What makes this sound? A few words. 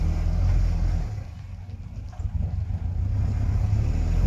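ATV engine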